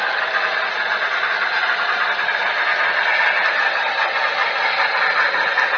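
HO-scale Broadway Limited Paragon3 model of N&W steam locomotive 2180 running under power, its onboard sound system playing steam-locomotive running sounds through a small speaker, mixed with the rolling noise of the model train's wheels on the track. The sound is loud and steady.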